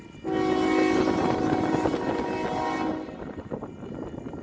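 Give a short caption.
Union Pacific diesel locomotive's multi-note air horn sounding two long blasts.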